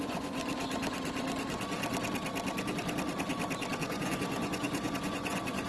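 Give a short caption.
Computerized embroidery machine stitching steadily through a towel: a rapid, even needle clatter over a motor hum, with a whine that wavers slightly in pitch.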